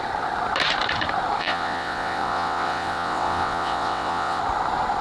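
A single sharp knock about half a second in, followed by a few lighter clicks, over a steady background hiss.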